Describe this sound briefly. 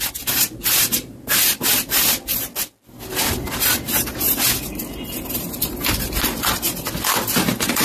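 Polystyrene foam being cut with a utility knife, snapped and rubbed by hand: irregular scratchy, squeaky scraping and crackling.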